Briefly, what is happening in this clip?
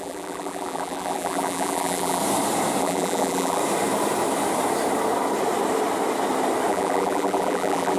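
A Great Western Railway Intercity Express Train (Class 800/802) passing close by.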